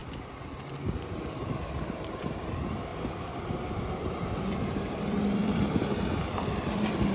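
Freightliner M2 rear-loader garbage truck's diesel engine running as the truck pulls away, with wind buffeting the microphone. A steady low hum joins about four and a half seconds in.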